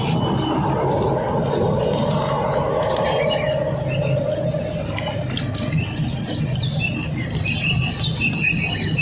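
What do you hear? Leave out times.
Small birds chirping on and off over a steady low outdoor background.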